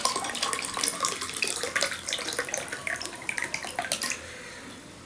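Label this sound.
water pouring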